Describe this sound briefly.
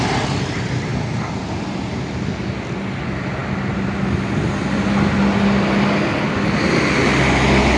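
Road traffic passing close by: loaded sugarcane trucks, cars and motorbikes going past one after another, their engines and tyres swelling and fading.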